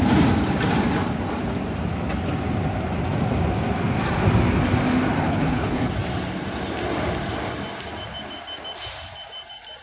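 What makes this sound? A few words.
bus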